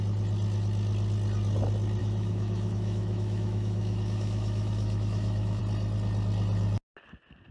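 A machine running with a loud, steady low hum that holds unchanged, with a faint short rising sound about two seconds in; it cuts off suddenly about seven seconds in.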